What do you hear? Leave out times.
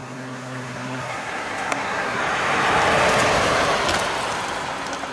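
2009 Dodge Challenger R/T's 5.7-litre Hemi V8 driving past.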